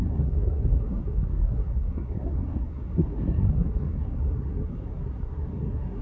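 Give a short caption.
Continuous low rumble of distant thunder rolling on, rising and falling in strength.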